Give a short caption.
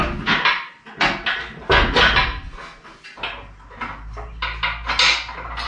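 Irregular clanks, knocks and scrapes of heavy steel parts being handled and fitted: a rear bumper and swing-out tire carrier going onto a Jeep.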